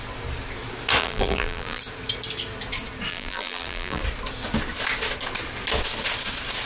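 Handling noises from a shrink-wrapped cardboard trading-card box being turned over in the hands: plastic wrap crinkling in short bursts, with scattered sharp taps and clicks, the loudest a little over half a second in.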